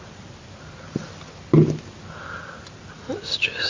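Mostly near silence with a single sharp tap a little before halfway. Near the end come brief light clicks and rustling as a plastic glue bottle is put down on the wooden tabletop.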